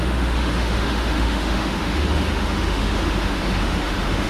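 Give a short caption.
Small cascade of water spilling over rocks into a still pool, a steady, even rush of water.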